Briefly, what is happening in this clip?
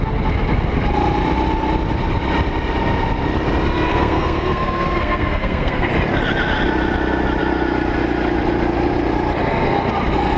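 Go-kart engine running loud under way, its pitch rising and falling several times as the throttle is opened and eased.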